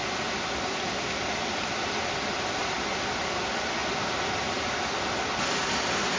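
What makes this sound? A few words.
weir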